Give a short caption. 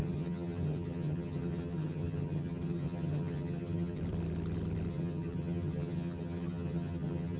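Cammed 2009 Dodge Challenger SRT8's 6.1 Hemi V8, fitted with an Inertia SRT Max Plus cam, catless midpipes, no resonator and stock mufflers, idling steadily after a cold start, heard from behind the exhaust tips. The engine is not revved.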